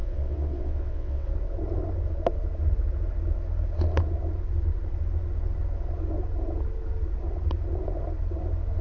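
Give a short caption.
Jet ski engine running steadily under a heavy low rumble.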